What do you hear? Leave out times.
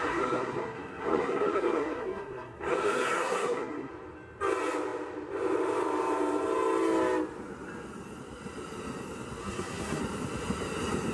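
Passenger-train air horns at a grade crossing.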